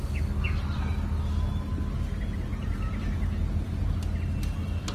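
Outdoor rural ambience: scattered short bird chirps over a steady low rumble, with a few light clicks.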